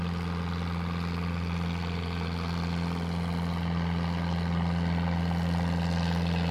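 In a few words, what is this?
tractor engine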